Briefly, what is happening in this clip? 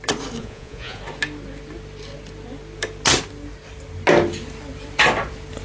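Sharp clicks and taps of tools working on a CRT TV circuit board while a capacitor is desoldered and pulled out.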